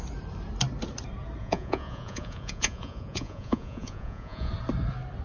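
Scattered light metallic clicks and taps of locking vice grips being handled and set onto a brake line fitting, at irregular intervals over a low background rumble.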